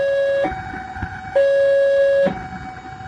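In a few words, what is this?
level crossing alarm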